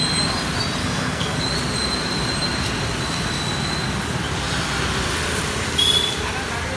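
Steady roadside traffic rumble with voices in the background.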